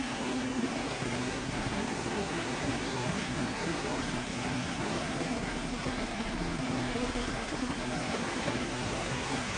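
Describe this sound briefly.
Ford Ranger's 3.0L four-cylinder turbodiesel running on a chassis dynamometer: a steady engine hum under loud, even rushing noise.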